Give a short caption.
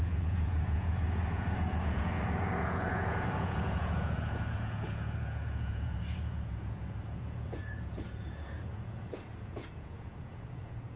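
Diesel locomotive pulling a passenger train past at close range.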